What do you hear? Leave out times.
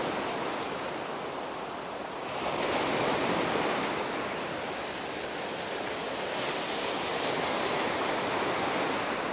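Small waves breaking and washing up a sandy beach.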